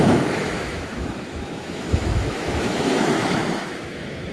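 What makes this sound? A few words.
sea waves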